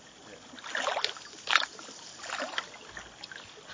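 Canoe paddle strokes in calm water: three splashy dips with water dripping off the blade, a little under a second apart.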